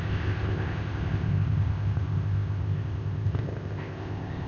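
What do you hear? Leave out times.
Mother cat purring steadily while her newborn kittens nurse: a continuous low, pulsing rumble that dips and resumes a few times.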